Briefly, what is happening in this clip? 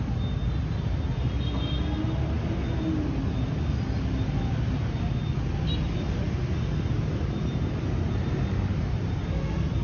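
Steady street traffic noise: a continuous hum of passing vehicles on a busy city road.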